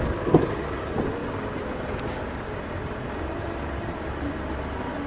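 Mitsubishi Triton pickup's engine idling steadily, with a single light click about half a second in.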